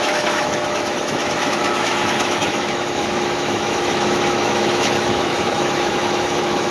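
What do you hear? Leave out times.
Engine running steadily to drive a portable circular sawmill, with the large saw blade spinning free and not cutting, giving a steady whine over the engine.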